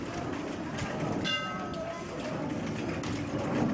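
Steady low rumbling background noise with voices in it, and a short pitched tone about one and a half seconds in.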